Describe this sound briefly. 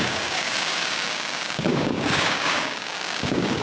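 Fireworks display.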